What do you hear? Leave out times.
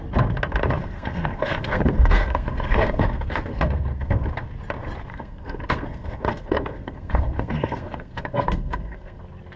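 Pilot unbuckling and climbing out of a light aircraft's cockpit.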